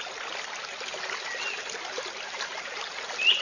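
A steady trickle of running water with small birds chirping now and then: short high chirps, and a clearer quick pair of chirps near the end.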